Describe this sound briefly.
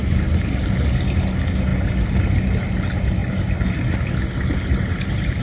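Night ambience: a steady low rumble under a continuous high, pulsing trill of insects.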